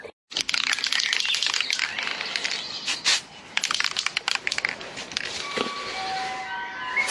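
Microfibre cloth rubbing and wiping over sanded plastic fog-light trim with degreaser, a dense crackly scrubbing for about three seconds and again briefly a little later. Near the end come a few short, steady whistle-like tones.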